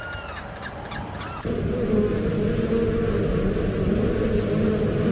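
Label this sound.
honeybee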